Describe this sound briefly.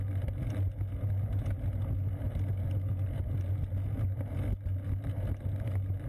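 Bicycle rolling along a concrete path, picked up by a GoPro Hero 2 mounted on the seat post: a loud, steady low rumble of tyre and frame vibration carried into the camera.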